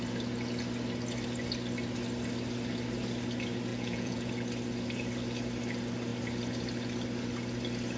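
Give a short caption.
Aquarium pump humming steadily, with water trickling and bubbling faintly over it.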